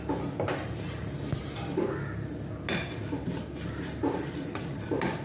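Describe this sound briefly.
Spatula stirring fennel seeds in oil in a nonstick kadai: irregular sharp taps, knocks and scrapes against the pan, over a low steady hum.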